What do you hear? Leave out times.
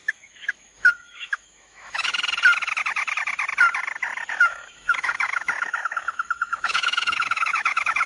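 Tikusan mata merah crakes, male and female, calling as a bird-trapping lure.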